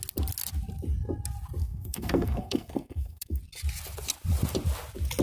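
Dry dead tree branches cracking, snapping and scraping as they are grabbed and pushed aside by hand, in irregular sharp knocks, over a low wind rumble on the microphone.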